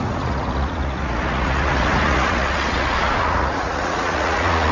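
Ford van driving along a road: steady engine hum and tyre noise, swelling about two seconds in as it comes closer.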